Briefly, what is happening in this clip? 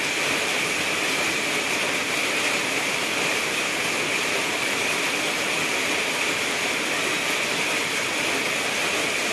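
Heavy rain falling steadily onto a corrugated metal carport roof, an even hiss with no break.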